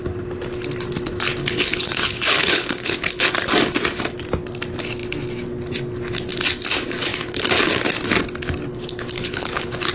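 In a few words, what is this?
foil wrapper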